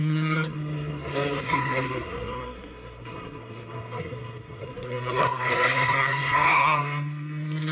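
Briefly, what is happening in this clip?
1973 BMW CSL's straight-six racing engine at full race pace, its pitch climbing as it pulls through the gears and dropping back as it lifts and brakes, over and over.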